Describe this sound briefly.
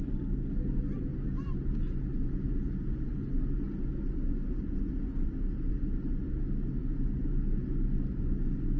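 Jet airliner cabin noise while taxiing: a steady rumble from the engines at low thrust and the aircraft rolling, with a steady low hum underneath.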